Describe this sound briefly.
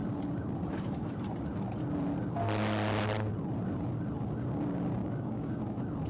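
Police patrol car's siren over loud engine and road noise heard inside the cruiser at about 80 mph.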